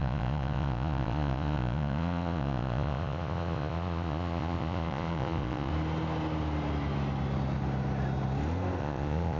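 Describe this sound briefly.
Suzuki Samurai 4x4 engine working through deep mud, revving up and down several times with steady stretches in between.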